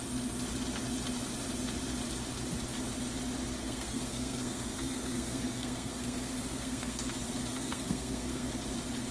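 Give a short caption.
Shrimp and mushrooms sizzling steadily in a frying pan, with a few faint pops.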